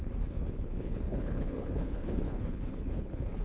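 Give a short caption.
Honda Africa Twin DCT's parallel-twin engine running on the road under load, its pitch rising and falling several times as the bike accelerates and changes gear, over a steady rush of wind on the microphone.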